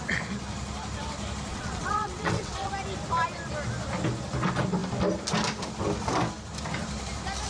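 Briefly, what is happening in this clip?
Backhoe's diesel engine running steadily while its bucket bashes and crushes a wrecked car body.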